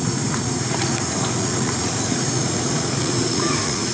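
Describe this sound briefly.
Steady outdoor background.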